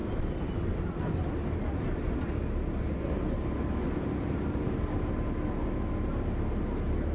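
2004 Gillig Phantom transit bus running under way, its Cummins ISL inline-six diesel and Voith D864.3E automatic transmission giving a steady, loud low rumble with a faint thin whine above it. The low engine note grows stronger near the end.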